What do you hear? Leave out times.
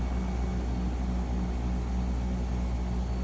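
Airboat's engine and propeller running steadily under way, a loud, unchanging engine note.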